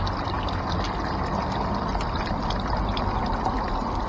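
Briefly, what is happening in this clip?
Spring water running from a rock spout and pouring through a plastic funnel into a plastic bottle as it fills: a steady rush of water.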